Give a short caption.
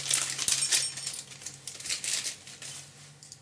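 Small plastic bag crinkling as it is handled, with light clicks and ticks of small parts being set down on a tabletop.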